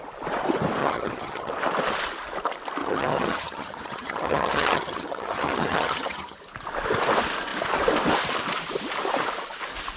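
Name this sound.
grass rustling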